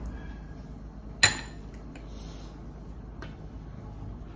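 Tableware clinking at a meal: one sharp clink with a brief ring about one and a half seconds in, then a couple of faint clicks.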